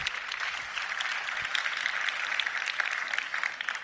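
Audience applauding: many hands clapping at a steady level, thinning a little near the end.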